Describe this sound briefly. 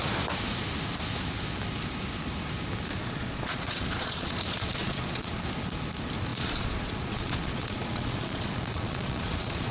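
A small kindling fire of dry sticks and shavings crackling lightly as it catches, with dry sticks rustling and snapping as they are handled and laid on it.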